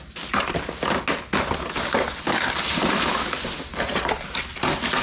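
Plastic bags and packaging crinkling and crackling as they are handled and rummaged through by hand, with many irregular sharp crackles.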